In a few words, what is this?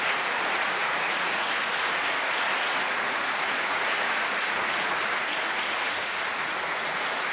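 audience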